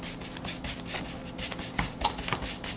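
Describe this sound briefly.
Paintbrush scrubbing acrylic paint across a canvas in quick back-and-forth strokes.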